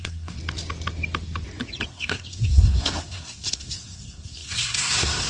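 Young chickens clucking and giving short high peeps while pecking at bok choy leaves held in a hand, with many quick pecking clicks. There is a low thud about two and a half seconds in and about a second of rustling near the end.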